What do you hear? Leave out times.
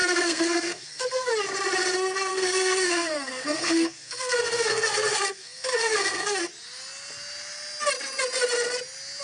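Dremel rotary tool grinding through the fiberglass bonding strip to cut out rivet heads. It makes a high whine whose pitch sags each time the bit bears into the material and recovers as it eases off.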